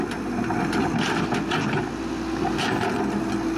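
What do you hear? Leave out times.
Caterpillar 312BL excavator at work: its engine running with a steady hum under frequent sharp cracks and knocks as it digs and clears.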